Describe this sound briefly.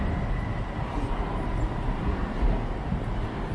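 Steady rumble of city street traffic.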